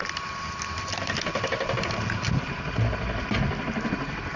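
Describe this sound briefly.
Belt-driven screw cone log splitter boring into rounds of firewood, the wood cracking and splintering as it splits, with two louder splits.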